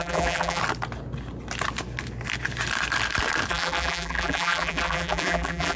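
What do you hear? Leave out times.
Foil wrappers of trading-card packs being torn open and crinkled by hand, in irregular bursts.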